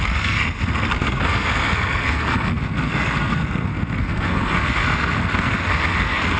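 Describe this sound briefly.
Loud, steady rush of freefall wind buffeting a helmet-mounted camera's microphone.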